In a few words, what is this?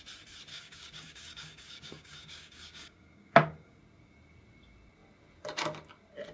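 abrasive pad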